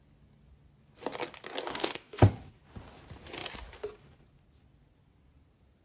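Packaging rustling and crinkling as a folded cotton T-shirt is pulled out of a box and held up, for about three seconds, with one sharp thump about two seconds in.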